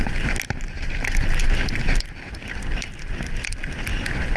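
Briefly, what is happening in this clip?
Giant Reign full-suspension mountain bike ridden fast on a dirt trail. Tyre noise on the dirt and a low rumble run under a constant clatter of clicks and rattles as the bike hits bumps.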